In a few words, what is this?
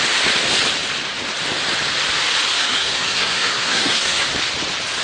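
boat wake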